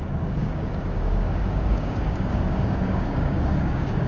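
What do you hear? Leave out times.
Engine hum and road noise heard from inside a vehicle's cab as it drives along, steady throughout.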